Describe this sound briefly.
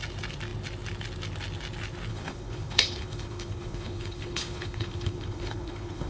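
Shaving brush whipping shaving foam in a small stainless steel bowl.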